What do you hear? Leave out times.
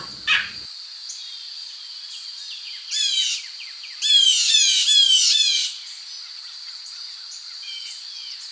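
Lion cubs mewing: about five short calls, each falling in pitch, over a steady high-pitched drone.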